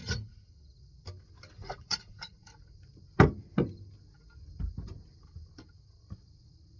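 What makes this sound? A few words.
log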